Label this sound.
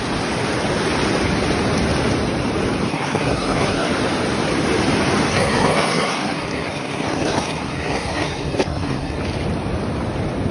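ocean surf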